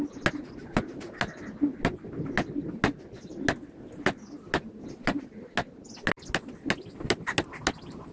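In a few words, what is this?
chisel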